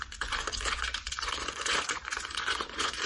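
A plastic Skittles candy bag crinkling and crackling as it is pulled and strained at to tear it open. The crackles run densely and stop at the very end.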